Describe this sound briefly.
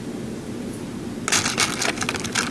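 BeadOs beads clicking against a plastic layout template and each other as they are set in place by hand.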